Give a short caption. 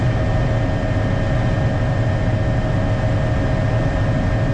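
Cabin noise of an Agusta AW119 Koala single-turbine helicopter in cruise flight: a loud, steady drone of rotor and engine with a constant mechanical whine over a deep rumble.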